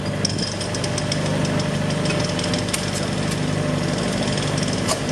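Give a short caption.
An engine runs steadily on a track-works site.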